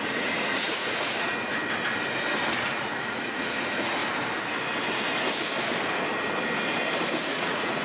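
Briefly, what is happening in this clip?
Double-stack container cars of a freight train rolling past a grade crossing: steady rumble and clatter of steel wheels on rail.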